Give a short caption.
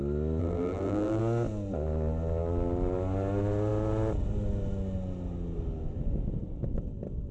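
Two-stroke single-cylinder Yamaha RX-series motorcycle engine heard from the saddle while riding, rising and falling in pitch with the throttle. Its note climbs.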